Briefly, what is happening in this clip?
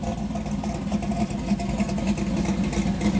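Small-block Mopar V8 of a 1968 Dodge Dart drag car idling steadily, built to about 530 horsepower.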